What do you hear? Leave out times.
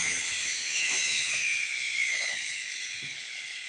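Indesit washing-machine brushed (universal) motor running free on the bench off mains power through a series heating element, a steady high whine that is a bit noisy, which the repairer puts down to slightly noisy bearings; the cold heating element shows the motor draws no excess current.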